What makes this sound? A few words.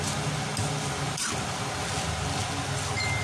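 spatula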